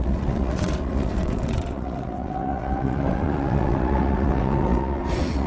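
MF88 Paris Metro train running, heard from the front of the train: a steady rumble of the train on the track with a motor whine that slowly rises in pitch as it gathers speed, and a couple of brief rattling stretches, one near the end.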